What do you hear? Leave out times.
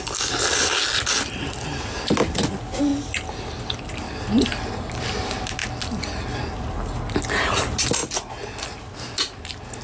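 Close-up eating sounds from a seafood boil: chewing and biting, with scattered sharp clicks and cracks as boiled crawfish shells are broken and peeled by hand.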